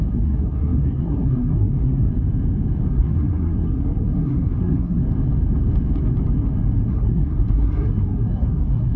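Jet airliner heard from inside the cabin as it rolls along the runway: a steady, loud rumble of engines and wheels, with faint steady whining tones above it, swelling slightly near the end.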